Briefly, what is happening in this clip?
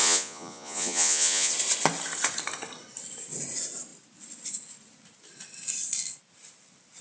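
Handling noise from a Honda Activa 125 meter cluster's plastic housing and circuit board being picked up and fitted together: scattered clicks and knocks of hard plastic.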